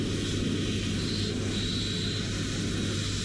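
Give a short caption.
An electric machine running steadily and moving air through a hose and wide nozzle, with a loud rush of air as the nozzle is worked over a paint spray gun to clear it out after cleaning.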